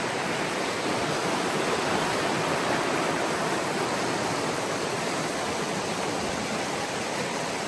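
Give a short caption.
Creek water rushing steadily over rocks.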